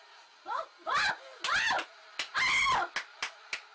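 Women squealing and screaming with excitement: several loud shrieks that rise and fall in pitch, followed by a few sharp hand claps near the end.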